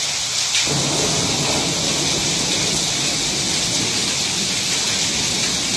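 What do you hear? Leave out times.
Heavy rain mixed with hail pelting a wet tiled terrace: a steady hiss full of small, quick ticks.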